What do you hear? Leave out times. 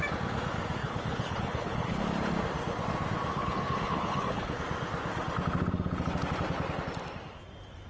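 Motorcycle engine running under way, heard from the bike with wind and road noise.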